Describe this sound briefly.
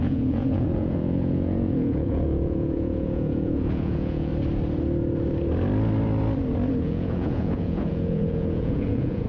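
Sport quad engine running while being ridden, its pitch rising and falling with the throttle.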